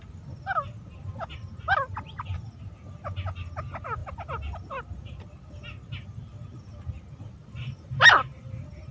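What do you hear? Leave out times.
Female grey francolin calling: loud, sharp, falling notes at irregular intervals.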